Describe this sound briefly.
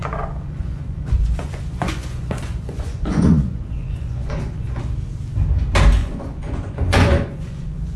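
A room door being shut and locked: a series of separate knocks, clicks and handling noises.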